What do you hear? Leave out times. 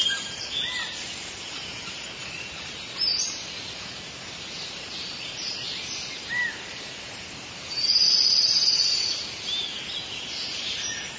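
Rainforest ambience recording: tropical birds calling again and again over a steady background hiss of the forest.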